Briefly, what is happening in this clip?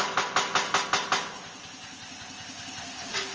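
Anyang 15 kg pneumatic forging hammer running.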